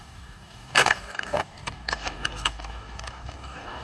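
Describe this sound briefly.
Airsoft guns firing single shots.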